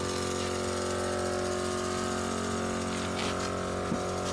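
Steady hum of running machinery, with many even tones that do not change, like an electric motor or pump running. A faint single click about four seconds in.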